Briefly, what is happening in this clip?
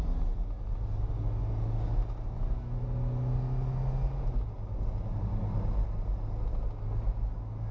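Remapped Toyota Innova's engine and road noise heard from inside the cabin while driving: a steady low rumble with the engine note rising and falling as the car accelerates and eases off.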